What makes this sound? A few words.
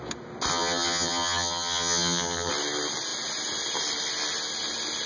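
cordless ratchet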